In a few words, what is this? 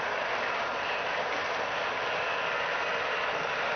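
robot vacuum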